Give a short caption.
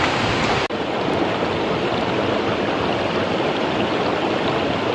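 Shallow stream running over stones, a steady rush of water.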